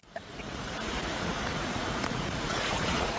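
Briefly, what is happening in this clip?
Storm floodwater lapping and sloshing, with wind blowing across the phone's microphone.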